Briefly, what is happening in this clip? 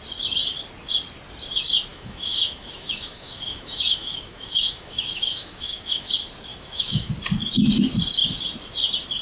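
Small birds chirping rapidly and continuously.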